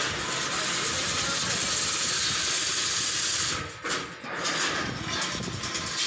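Automatic chain link fencing machine running, its electric motor and chain drive making a steady, dense mechanical noise that dips briefly about four seconds in.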